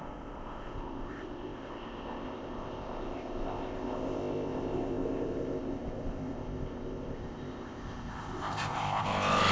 Towcester, UK - british motorcycle grand prix 2022 ... moto three ...
british motorcycle grand prix 2022 ... moto three free practice one ... zoom h4n pro integral mics ... on mini tripod ...
England, United Kingdom